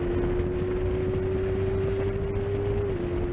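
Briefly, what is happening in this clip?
Yamaha R25's parallel-twin engine at race speed, heard from on board the bike.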